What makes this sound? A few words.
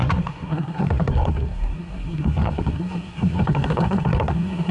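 boat engine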